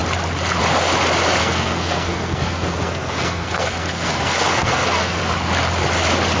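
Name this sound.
ocean waves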